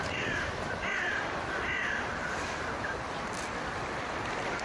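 Canada geese on the water giving three short, harsh honks in quick succession in the first two seconds, then fainter calls.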